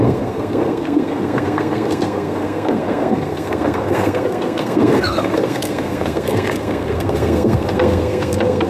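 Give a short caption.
Safari vehicle's engine running as it drives slowly along a rough dirt track, with scattered knocks and rattles from the body over the bumps.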